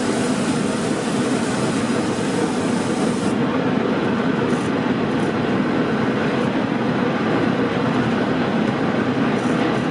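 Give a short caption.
A steady rushing machine noise with a low rumble.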